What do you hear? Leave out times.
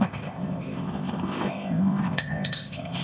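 Busy street ambience of traffic and background voices, with a few sharp clinks of glass mugs and a steel jug being handled at a drinks stall.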